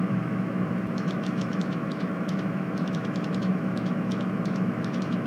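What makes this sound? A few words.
room tone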